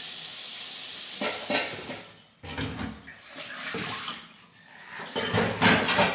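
Kitchen tap running steadily, then shut off about two seconds in, followed by dishes clattering as they are handled.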